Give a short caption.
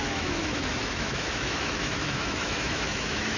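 Torrential rain in a steady hiss, mixed with the rush of floodwater.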